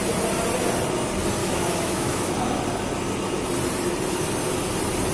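CNC lathe running: a steady mechanical whir with hiss.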